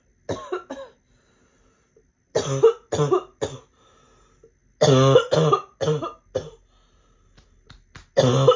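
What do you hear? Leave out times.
A girl's barking cough fit: harsh, barking coughs come in repeated bursts of two to five, with short pauses and faint small coughs or breaths between them.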